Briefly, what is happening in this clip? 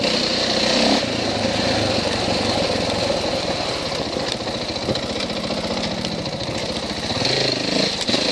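KTM XC-W off-road motorcycle engine running under load, its pitch rising and falling again and again as the rider works the throttle along a tight trail, heard from an onboard camera with wind and trail rattle over the microphone.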